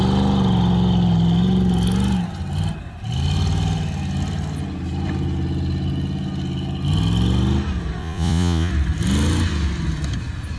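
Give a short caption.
Off-road buggy engines revving up and down hard as the buggies climb through sand and rock.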